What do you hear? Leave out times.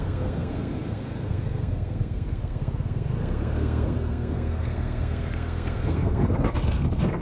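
Wind buffeting the microphone and wet-road rumble from a scooter riding in the rain, with scattered taps and clicks throughout.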